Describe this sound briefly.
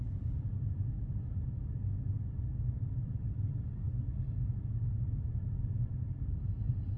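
A steady low rumble, with a few faint ticks.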